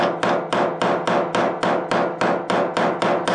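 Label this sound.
hammer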